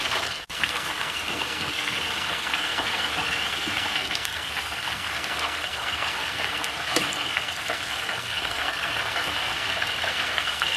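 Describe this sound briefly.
Chicken wings deep-frying in a wok of hot oil.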